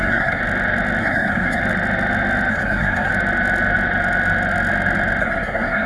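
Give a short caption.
KTM 990 Supermoto R's V-twin engine running at low road speed on a winding descent.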